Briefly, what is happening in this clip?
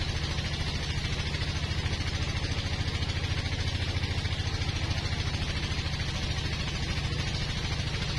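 Bandsaw mill cutting through a teak log.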